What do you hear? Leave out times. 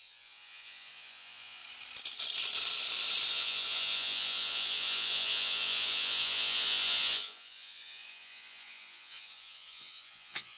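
DeWalt angle grinder with a cutting disc running and cutting into a thin steel ring.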